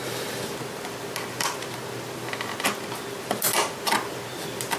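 A handful of light, scattered plastic clicks and snaps as the lid of a plastic deli cup is pried loose with metal tweezers and fingers; the sharpest pair of clicks comes a little past halfway.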